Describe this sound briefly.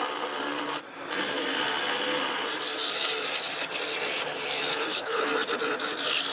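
Lathe gouge cutting a spinning paper-and-epoxy micarta cylinder: a continuous scraping hiss of the tool shaving the surface, broken by a few short gaps. The cylinder is being turned down to take the roughness off its cured surface.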